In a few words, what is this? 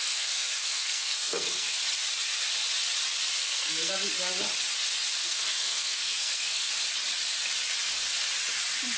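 frying food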